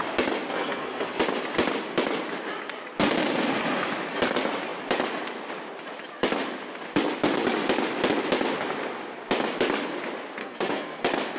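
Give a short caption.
Aerial firework shells bursting in quick succession.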